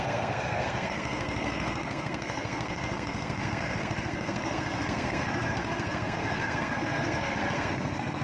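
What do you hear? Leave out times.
Vehicle-mounted mobile corn sheller (corn mill) running under load as corn is fed in: a loud, steady, dense mechanical rattle and clatter over the running engine.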